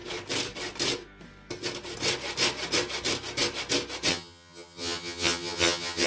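Lemon rubbed back and forth over the metal face of a handheld fine grater, grating off the zest. Rapid rasping strokes, about four or five a second, come in three runs with short pauses about a second in and again about four and a half seconds in.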